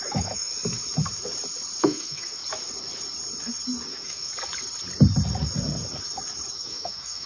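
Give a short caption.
A steady, high-pitched insect chorus, with a few knocks and a low thump from paddles against wooden canoes.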